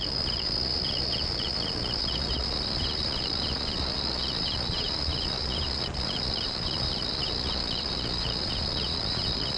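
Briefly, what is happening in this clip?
Night insects, crickets, chirping.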